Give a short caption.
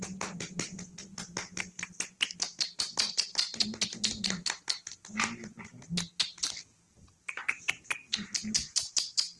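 Puppies' claws clicking on a tiled floor as they scamper about: fast runs of sharp ticks with short pauses.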